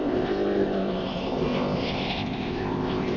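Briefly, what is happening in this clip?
Propeller airplane passing overhead: a steady engine drone whose pitch slowly drops as it goes by.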